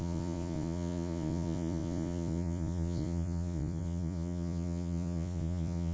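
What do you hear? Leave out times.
Automatic carpet washing machine running: a loud, steady motor hum with a low pulsing beat.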